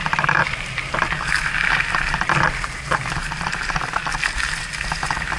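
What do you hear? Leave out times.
Electric mountain bike tyres rolling uphill over loose, stony ground.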